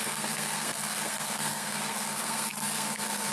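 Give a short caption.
Several handheld sparklers burning, a steady fizzing hiss with many small scattered crackles. A steady low hum runs underneath.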